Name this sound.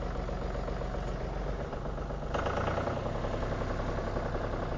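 tractor engine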